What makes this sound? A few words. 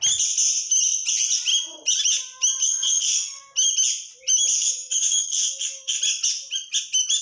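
bulbul chick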